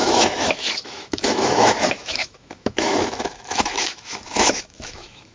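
Ka-Bar TDI framelock folding knife slicing through corrugated cardboard in about four separate cutting strokes, each a scraping rasp of the blade through the board, stopping shortly before the end.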